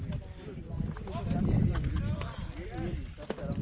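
Indistinct chatter of several overlapping voices over a steady low rumble, with scattered sharp clicks.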